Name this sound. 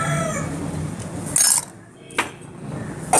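rooster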